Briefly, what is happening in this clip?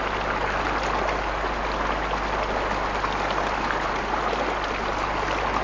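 Steady rushing of a shallow stream flowing over rocks, with a faint steady low hum underneath.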